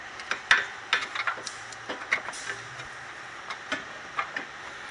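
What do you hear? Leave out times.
Sharp metallic knocks and clinks of a new lower control arm and its bolt being worked into the frame mount of a 2014 Dodge Charger. Scattered single knocks come first.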